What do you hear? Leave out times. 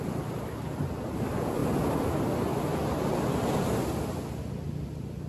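Surf on a sandy beach.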